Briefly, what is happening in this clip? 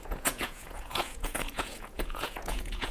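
Close-miked crunchy chewing and biting of raw vegetables and fresh greens in a singju salad, many sharp, irregular crunches.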